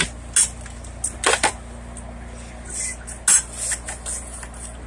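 Several short, sharp knocks and clatters from a backpack and small things being handled on a train seat's tabletop, over the steady low hum of the passenger car.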